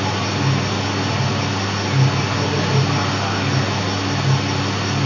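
Drum coffee roaster running: a steady motor and fan hum with a low pulse that recurs about four times every three seconds.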